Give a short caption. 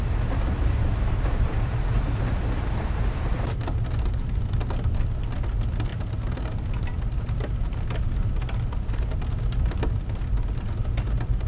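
Rain on a car's windshield heard from inside the moving car, with many small drop ticks over a steady low rumble of tyres and engine on the wet road.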